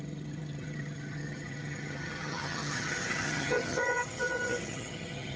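Motor traffic passing close by, a motorcycle engine among it, with a vehicle horn tooting three short times about four seconds in.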